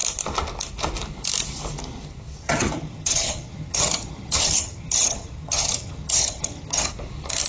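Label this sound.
ratchet wrench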